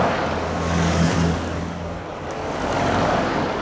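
Road traffic driving past one vehicle after another, the rush of each passing car swelling and fading, with a low engine hum early on. A short sharp click comes near the end.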